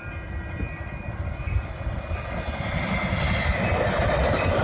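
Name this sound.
passenger train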